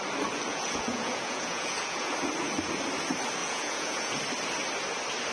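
Several swimmers splashing through front crawl strokes in an indoor pool, heard as a steady wash of splashing water.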